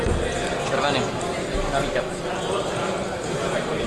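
A steel-tip dart hitting a Winmau Blade bristle dartboard with one sharp thud about a quarter of a second in, over a steady murmur of many voices.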